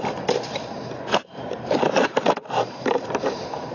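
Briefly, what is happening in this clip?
Scraping, rubbing and knocking handling noise on a rifle-mounted scope camera, in irregular bursts with scattered sharp clicks.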